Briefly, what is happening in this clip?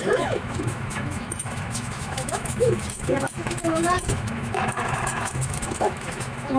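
Coins being handled and counted by hand: scattered light clicks and clinks of metal coins against each other and the table.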